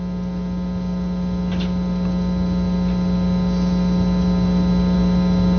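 Steady electrical mains hum with a stack of even overtones, slowly growing a little louder; a faint click about two seconds in.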